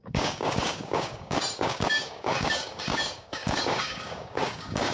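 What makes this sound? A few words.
pistol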